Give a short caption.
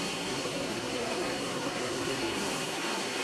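Steady machinery drone from an anchor-handling vessel's deck machinery as the remote-controlled Triplex multi-deck handler works.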